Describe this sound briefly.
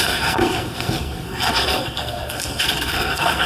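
Paper pages of a book being handled and leafed through.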